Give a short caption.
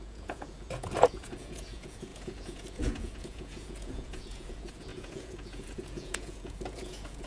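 Irregular small metallic clicks and ticks of screws and a screwdriver as the cover screws are fitted and tightened on a water pump's housing. Some come in quick clusters of ticks, and a few single clicks stand out louder.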